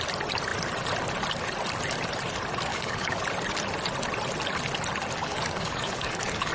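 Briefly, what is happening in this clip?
A steady, even rushing noise with small crackles throughout, like pouring or running water.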